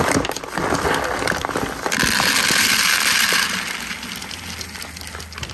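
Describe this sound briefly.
Dry feed pellets poured from a paper bag into a plastic bowl.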